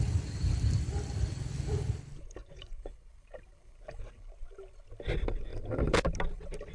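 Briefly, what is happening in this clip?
Scattered knocks, clicks and scrapes around a small fishing boat.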